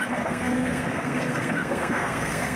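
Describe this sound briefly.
SANY hydraulic excavator's diesel engine and hydraulics running steadily, heard from the operator's cab, while the bucket digs into blasted rock and dumps it into a dump truck's steel body. Three bursts of rock clatter stand out.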